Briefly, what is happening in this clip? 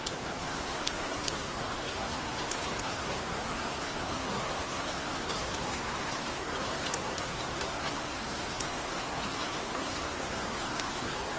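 Steady rain falling on window glass: an even hiss of rainfall with many separate drops ticking sharply against the pane.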